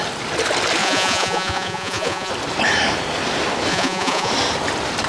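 Small waves washing and fizzing over shoreline rocks, a steady hiss of surf, with one short louder rush of noise about three seconds in.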